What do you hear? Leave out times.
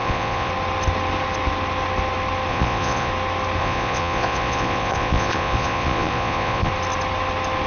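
Steady electrical hum with about ten sharp clicks and taps scattered through it, from a computer keyboard and mouse being used.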